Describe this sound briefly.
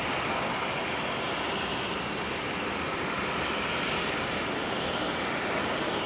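Jet engines of an Airbus A320 running at high power on its takeoff roll down a wet runway, a steady, even noise with no breaks.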